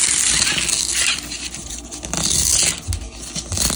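Cardboard FedEx Express envelope being torn open along its pull-to-open strip: paperboard tearing in several short bursts.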